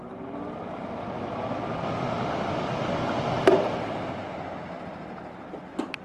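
SMC pedestal fan starting up on medium speed: a motor whine rising in pitch under a growing rush of air from the blades. A sharp click comes about three and a half seconds in, after which the sound fades.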